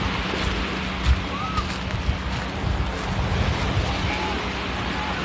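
Small surf waves washing onto the beach, with wind buffeting the microphone. A faint steady low hum runs under it, and faint distant voices come through now and then.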